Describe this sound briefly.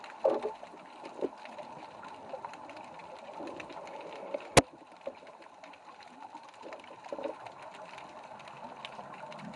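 Underwater ambience picked up by a camera in its housing: a steady hiss with faint crackling.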